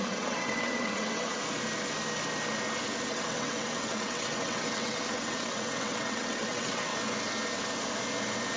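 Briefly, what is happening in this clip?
Triton TSPST450 belt sander running steadily with an 80-grit belt.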